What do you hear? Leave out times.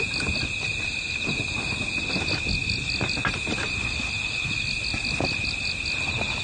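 Night insects calling steadily.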